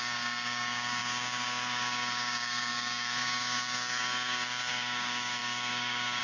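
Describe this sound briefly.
Small engine of a portable ant-fumigation machine running steadily at speed, pumping smoke through its pipe into leaf-cutter ant tunnels in the ground.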